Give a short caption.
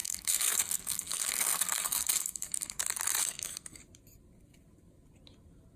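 Thin plastic wrapping crinkling and tearing as it is peeled off a trading card.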